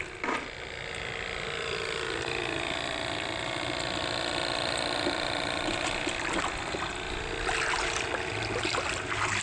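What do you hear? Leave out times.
Shallow seawater sloshing and splashing as people wade and handle a mesh shrimp trap in it, with a few sharper splashes. Faint steady tones run underneath.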